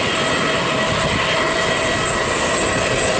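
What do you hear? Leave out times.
ATR 72-600 turboprop engines running on the ground: a steady whine made of several held tones over a rushing hiss.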